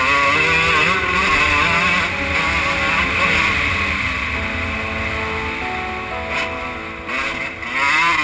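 2003 Suzuki RM125 single-cylinder two-stroke motocross engine run hard over rough ground, its pitch rising and falling with throttle and gear changes. It eases off through the middle, then surges loudly again near the end before dropping away.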